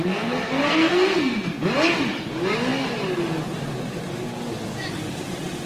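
Suzuki 2003 GSX-R600 fuel-injected, water-cooled inline-four motorcycle engine in a dune buggy, revving up and down about three times in the first three seconds as the buggy drives, then running steadier at lower revs.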